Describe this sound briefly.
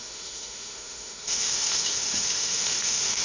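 Battered shrimp deep-frying in oil at about 350°F.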